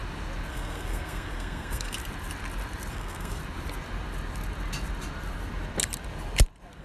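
Steady airliner cabin noise, a low rumble and hiss. A few light clicks and knocks from handling come through it, and a sharp louder click near the end is followed by a brief drop in the sound.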